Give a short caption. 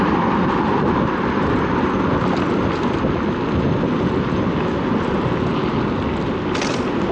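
Steady wind rushing over the microphone, mixed with road noise, while riding an Inmotion RS electric scooter.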